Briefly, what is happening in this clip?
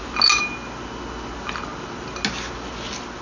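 Chef's knife blade scraping minced garlic across a plastic cutting board in a few short strokes.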